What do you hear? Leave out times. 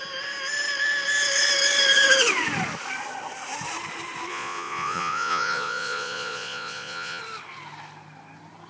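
Fast electric RC boat running at full speed.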